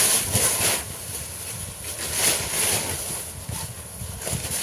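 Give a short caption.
Paper rustling and crinkling as sheets are folded by hand, in irregular swishes and creases.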